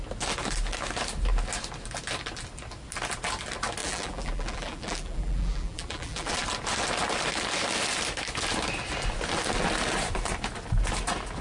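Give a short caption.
Plastic poly mailer bag being torn open and crinkled by hand, in irregular bursts of rustling and crackling.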